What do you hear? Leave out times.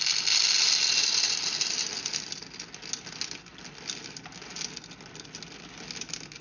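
Dried chickpeas pouring from a plastic bag into a plastic measuring cup.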